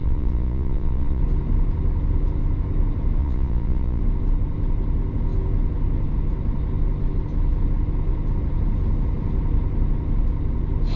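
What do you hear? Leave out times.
Diesel coach engine idling steadily, heard from the driver's cab of the stationary bus.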